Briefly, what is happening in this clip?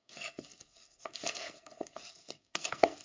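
A wooden spoon stirring and tossing sliced apples coated in sugar and cinnamon in a plastic bowl, with irregular scraping and rustling strokes.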